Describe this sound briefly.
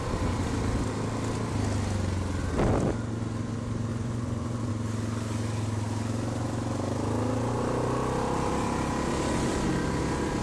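ATV (quad) engine running steadily while riding a trail.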